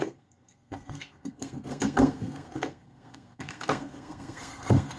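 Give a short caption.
Cardboard shipping box being opened by hand: packing tape slit with a box cutter and the flaps pulled open.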